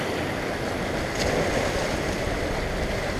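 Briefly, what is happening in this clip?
Surf washing and breaking against the rocks of a jetty, with wind noise on the microphone.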